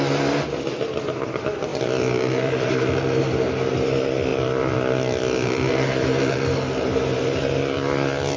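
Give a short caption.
Motorcycle and small car engines running hard as they circle the wall of a well-of-death drum. The engine pitch holds steady.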